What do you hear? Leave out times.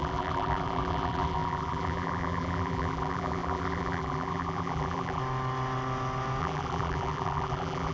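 Tandem paramotor trike's engine and propeller running at high power through takeoff and climb, a steady loud drone.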